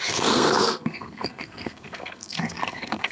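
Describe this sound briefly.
Close-miked slurping of instant ramen noodles from a bowl of broth, in a few loud slurps.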